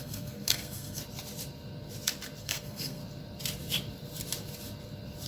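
Small knife cutting and scraping the seeds and core out of a halved quince on a wooden cutting board: faint, irregular scrapes with a few small clicks.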